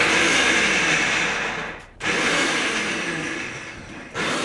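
Electric mixer grinder with a small steel jar, run in short pulses to mince green peas: a burst of about two seconds, a brief stop, a second burst that gradually fades, then a third starting near the end.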